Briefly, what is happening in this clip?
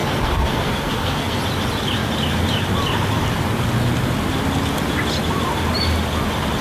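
Birds calling.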